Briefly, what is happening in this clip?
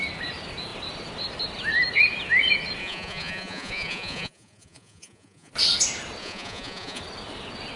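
Small wild birds chirping and calling, with rapid trills and short rising notes coming again and again.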